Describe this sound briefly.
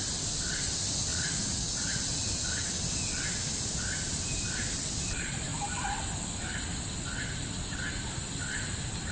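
Tropical rainforest ambience: a steady high-pitched drone of insects.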